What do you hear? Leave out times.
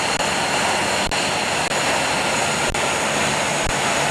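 Jet engine noise.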